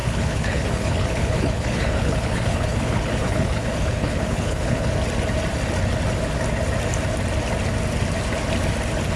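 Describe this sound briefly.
Small motorboat's engine running steadily while keeping pace with the vehicle on the water.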